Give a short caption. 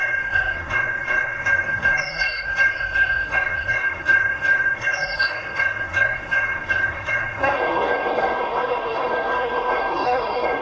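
Approaching CN freight locomotive's multi-chime air horn sounding four blasts, long, long, short, long: the grade-crossing signal.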